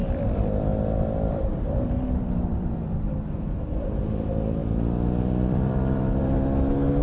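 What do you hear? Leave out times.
KTM Duke motorcycle's single-cylinder engine under way, its revs climbing and dropping again and again as the rider accelerates, changes gear and rolls off, over a steady rush of wind and road noise.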